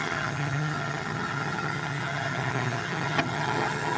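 Toyota FJ Cruiser's 4.0 L V6 revving up briefly, then held at steady revs under load as it strains to climb out of a rut. A single sharp click about three and a half seconds in.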